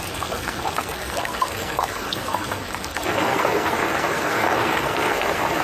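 Small brook running over rocks: a light trickle with scattered small plinks of water, turning to a louder, fuller rush about halfway through.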